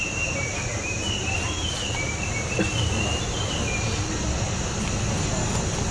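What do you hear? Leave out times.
Steady high-pitched drone of insects.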